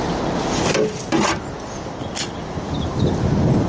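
Garden fork digging into and lifting rotting horse manure from a heap into a wheelbarrow: two sharp knocks about a second in and a fainter one midway, over a steady background of wind.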